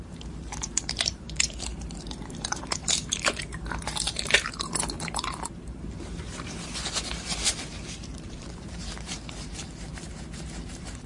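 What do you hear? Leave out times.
Biting and chewing of jelly candies, many short mouth clicks over a low steady hum.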